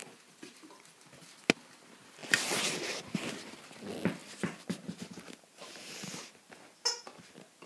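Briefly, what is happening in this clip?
Cat giving short, high squeaky meows.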